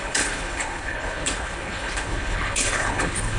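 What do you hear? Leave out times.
Irregular light clicks and knocks of kitchen utensils and containers being handled.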